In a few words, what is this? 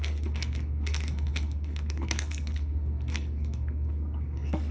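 snack wrapper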